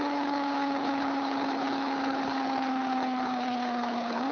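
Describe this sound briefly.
Hyper Pro Racer's engine running hard, heard from on board.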